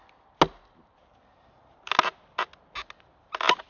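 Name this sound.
axe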